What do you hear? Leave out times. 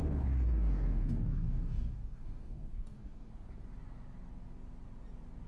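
Proton Inspira's 1.8-litre Mitsubishi 4B10 MIVEC inline-four with a Supercircuit aftermarket exhaust, heard from inside the cabin, running at a steady low-rev drone under way.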